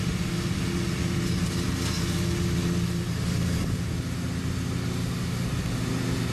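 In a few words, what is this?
lawn mower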